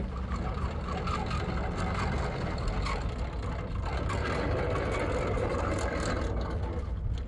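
Wind King 400 airboat's 35 hp Loncin engine running with its propeller, growing louder about halfway through.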